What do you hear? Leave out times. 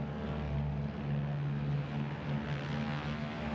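Boeing B-17 Flying Fortress's four Wright Cyclone nine-cylinder radial engines running steadily as the bomber makes a low pass, a deep multi-toned propeller drone.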